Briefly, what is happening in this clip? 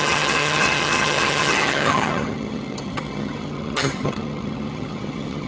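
Hamilton Beach Commercial stand mixer running steadily, its whisk whipping icing in a steel bowl.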